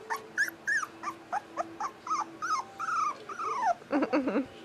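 Boxer puppy whimpering: a rapid run of short, high-pitched whines, each rising and falling, about three a second, with a lower, wavering sound about four seconds in.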